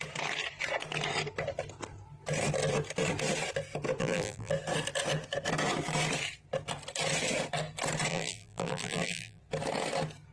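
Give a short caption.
Built-up freezer frost being scraped with a hand tool.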